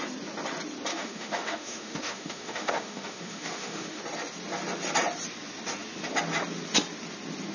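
Pen writing a word on paper: faint, irregular scratching of the pen tip across the sheet, stroke by stroke.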